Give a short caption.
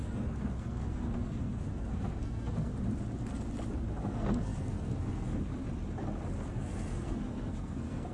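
Steady wind buffeting the camera microphone over the low, even hum of the boat's engine and the sea.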